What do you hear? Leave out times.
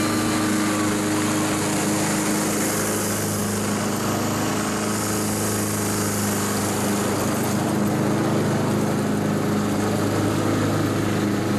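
Honda HRX217 walk-behind lawn mower's single-cylinder gas engine running steadily under load while mowing.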